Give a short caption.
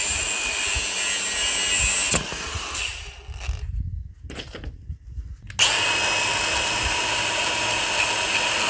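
Milwaukee M18 cordless angle grinder cutting steel with a cut-off disc.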